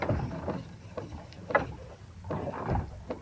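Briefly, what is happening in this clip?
Water slapping against the hull of a small fishing boat, with irregular faint knocks and clicks.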